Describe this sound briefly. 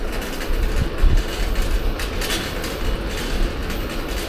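City bicycle with a front wire basket ridden along a paved street: rattling and clicking from the bike and its basket over a steady low rumble of tyres and wind on the microphone.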